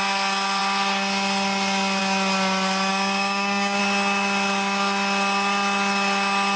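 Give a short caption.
Porter-Cable 380 quarter-sheet palm orbital finish sander running steadily, its sandpaper pad rubbing over a weathered wooden deck rail. The motor gives a constant buzzing hum under the gritty sanding noise.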